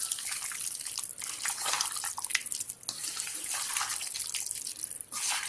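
A hand squelching and squishing raw boneless chicken pieces through a wet spice marinade in a plastic bowl: an irregular run of sticky, wet squelches with a few brief pauses.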